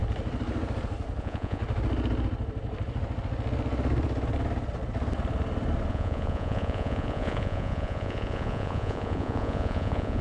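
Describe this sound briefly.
Adventure motorcycle engine running under way.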